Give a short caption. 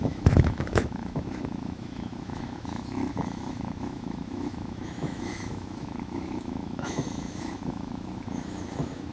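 Kitten purring steadily and faintly, with a few sharp clicks scattered through.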